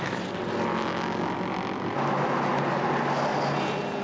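LMP3 prototype race cars' V8 engines running at speed as two cars circulate close together. About halfway through, the sound changes abruptly to a louder, rougher engine noise.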